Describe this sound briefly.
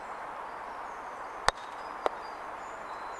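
Croquet mallet striking a ball with a single sharp crack.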